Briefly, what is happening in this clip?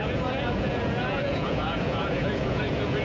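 Loud, steady drone of a skydiving jump plane's engine and airflow inside the cabin during the climb.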